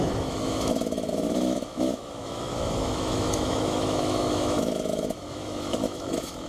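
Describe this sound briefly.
Two-stroke engine of a 2019 Beta Xtrainer dirt bike being ridden, its pitch rising and falling with the throttle and dropping briefly many times as the throttle is rolled off.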